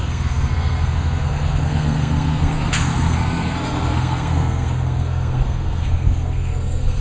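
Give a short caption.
Automated side-loading garbage truck's diesel engine running as the truck moves along the street.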